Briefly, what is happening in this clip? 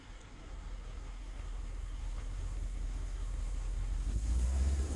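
A 1977 Corvette's L-48 350 V8 running at idle through its dual exhausts.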